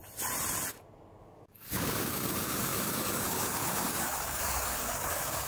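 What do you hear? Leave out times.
Harsh static hiss: two short bursts.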